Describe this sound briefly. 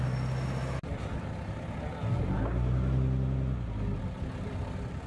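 Heavy diesel earthmoving machinery running at work, a steady engine drone.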